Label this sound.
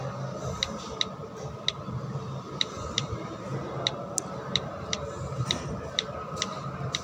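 phone keyboard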